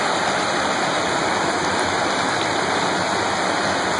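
Shallow, rocky mountain stream rushing steadily over stones and a small cascade.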